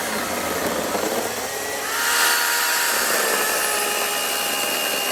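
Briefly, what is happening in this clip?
Ryobi brushless battery chainsaw cutting through a log: a steady electric motor whine whose pitch sags as the chain bites into the wood and picks up again.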